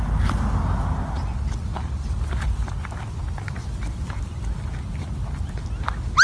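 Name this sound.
puppy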